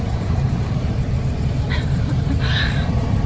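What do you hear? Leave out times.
Steady low rumble of a car's engine and road noise heard from inside the cabin.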